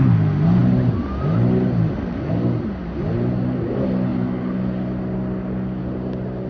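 A motor engine revving up and down several times, then settling into a steady drone about four seconds in.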